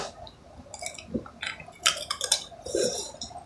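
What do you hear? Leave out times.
Hands fiddling with something small close to the microphone: irregular sharp clicks and taps with a few short scratchy rustles.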